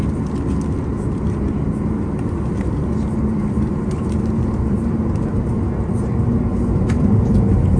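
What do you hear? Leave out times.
Cabin noise of a Boeing 737 MAX 9 taxiing, heard from a seat over the wing: a steady hum from its CFM LEAP-1B engines and the cabin air, with a low rumble from the wheels.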